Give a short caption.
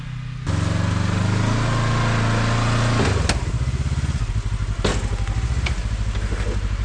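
Kawasaki KRX 1000 side-by-side's parallel-twin engine running at low revs while crawling over rocks.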